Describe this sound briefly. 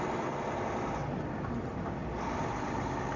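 Heavy truck's engine running steadily under way, heard inside the cab over road noise, with the engine note briefly dropping out several times.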